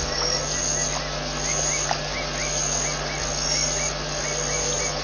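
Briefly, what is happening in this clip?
Night chorus at a waterhole.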